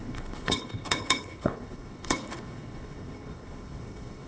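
A spoon clinking against a ceramic soup plate four times within the first couple of seconds, each knock ringing briefly.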